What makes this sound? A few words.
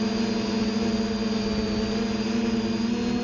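quadcopter drone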